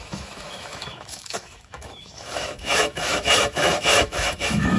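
Hand saw cutting through a thick wooden beam. Quieter scraping at first, then from about halfway in a run of quick, steady back-and-forth strokes, about three a second.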